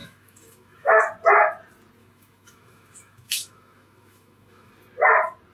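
Pet dogs barking: two quick barks about a second in and one more near the end, with a brief sharp click about halfway between.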